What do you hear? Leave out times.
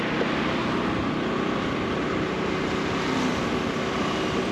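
Motorbike engine running during a ride through city traffic, with wind noise on the microphone.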